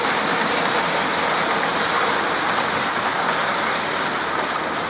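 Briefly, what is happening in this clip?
00 gauge model trains running on the layout: a steady whir and rattle of wheels on the track.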